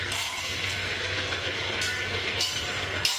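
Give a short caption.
Freight train of covered grain hopper cars rolling past on a curve: a steady rumble from the wagons, with thin high wheel squeal coming and going and scattered clacks as the wheels cross the rail joints.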